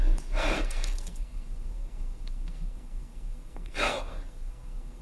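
A person breathing heavily, three audible breaths a few seconds apart, with two faint clicks near the middle.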